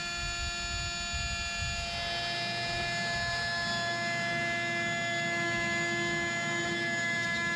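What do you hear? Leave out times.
A cordless drill boring through a boat's dash panel, in several short cut-together pieces.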